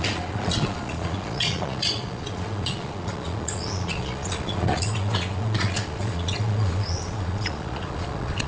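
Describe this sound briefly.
Scattered light clicks and knocks of things being handled.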